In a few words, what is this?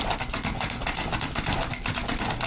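mandolin slicer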